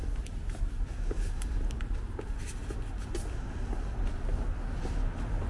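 Urban street ambience: a steady low rumble of distant traffic with scattered light clicks and taps, getting a little louder near the end.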